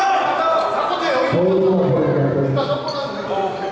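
Several men's voices calling out and talking over one another in a large gymnasium, with a deeper voice joining about one and a half seconds in.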